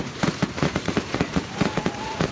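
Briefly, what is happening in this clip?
Aerial fireworks going off in rapid succession.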